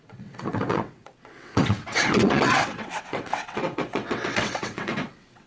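Handling noise: a sharp knock, then clattering, rubbing and clicks as objects on a desk are moved and handled, loudest in the middle.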